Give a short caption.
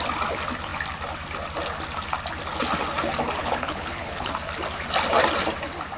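River water trickling and splashing over a low, even throb.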